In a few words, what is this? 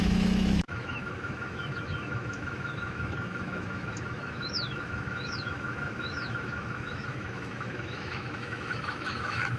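car engine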